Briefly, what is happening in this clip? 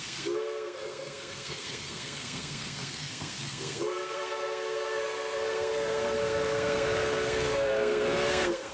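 CNJ 113, a 0-6-0 steam locomotive, sounds its chime whistle as it passes: a short blast.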